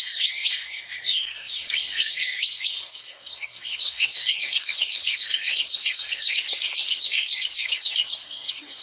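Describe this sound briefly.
Songbird singing long, fast trills of rapidly repeated high notes, phrase after phrase with short breaks, with a few warbled notes mixed in.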